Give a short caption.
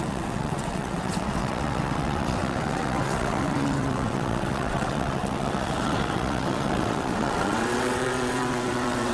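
Steady road traffic noise.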